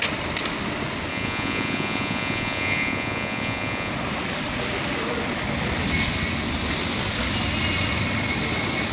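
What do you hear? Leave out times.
Hard plastic clicks and rattles as the battery compartment cover of a toy domino train is handled and unclipped.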